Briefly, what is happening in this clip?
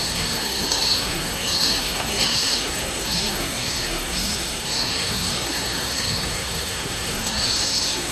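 Robust cicadas (minmin-zemi) calling: rhythmic pulsing phrases that start and stop in bouts with short pauses between them, over a steady high-pitched whine.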